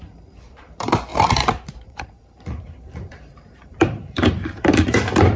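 Plastic parts of a Panasonic washing machine being handled, clattering and clicking: a quick cluster of knocks about half a second in and another near the end.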